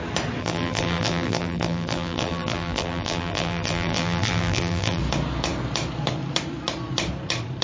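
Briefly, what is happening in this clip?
Hand hammer striking the steel head of a small hand tool on an anvil block, driving its hot tang down into a wooden handle.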